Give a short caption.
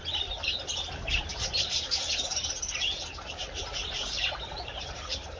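A flock of small cage birds, mainly zebra finches, calling constantly in quick, short, high chirps.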